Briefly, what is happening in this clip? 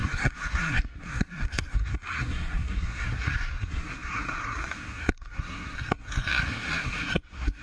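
Kawasaki KX125 single-cylinder two-stroke motocross engine revving hard, its pitch rising and falling as the throttle is opened and chopped, with a strong low rumble and several sharp clicks and knocks.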